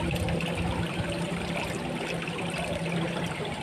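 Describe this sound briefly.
Fast-flowing water running through a small, shallow ditch, a steady rush.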